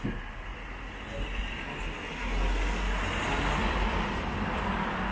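A road vehicle driving close past, its engine and tyre noise swelling about two seconds in and staying loud, with a low rumble underneath.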